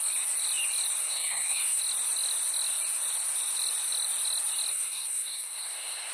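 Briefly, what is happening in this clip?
Insects calling at dusk in forest: a steady high-pitched drone with a fast pulsing trill under it, and short chirps scattered through.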